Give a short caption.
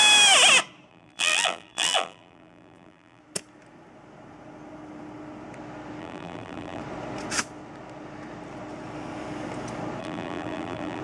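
Power drill running at full speed as it bores through the truck's sheet-metal wall.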